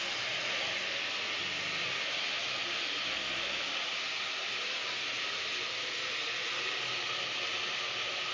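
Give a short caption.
Chicken pieces frying in oil in a pot.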